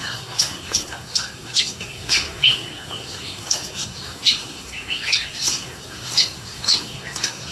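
Caged red-headed babblers calling: a run of short, sharp chirps, about fifteen at uneven intervals, with a few short falling notes among them.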